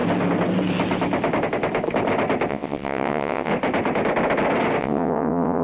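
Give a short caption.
Rapid machine-gun fire over continuous engine noise.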